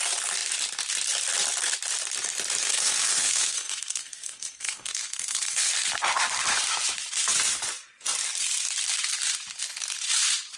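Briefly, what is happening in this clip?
Clear plastic packaging crinkling and crackling as a diamond painting kit's wrapping is opened and its plastic bead packets are pulled out.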